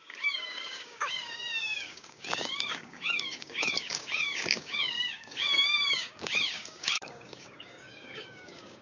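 A 12-day-old micro bully puppy crying: a quick string of short, high-pitched cries, each rising and falling, about two a second, with a few fainter cries near the end.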